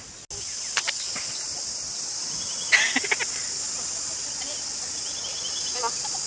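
Insects buzzing steadily in a high, even drone, with a few brief short sounds about two and a half seconds in.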